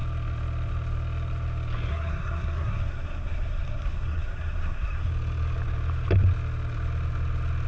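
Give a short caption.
Snowmobile engine running steadily at low throttle while the sled moves over snow.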